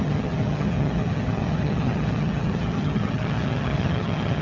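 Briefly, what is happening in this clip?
YGX2113 drum wood chipper running steadily, its large electric motor and drum giving a loud, even mechanical drone, mixed with a diesel excavator's engine.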